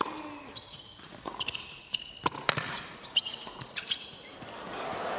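Tennis rally on an indoor hard court: a series of sharp racket-on-ball strikes and ball bounces, with short high shoe squeaks between them. Crowd noise rises in the last second or so as the rally goes on.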